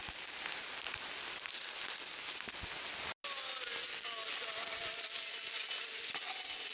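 Lamb chops and meat patties sizzling on a wire grate over charcoal, a steady hiss with small crackles of fat.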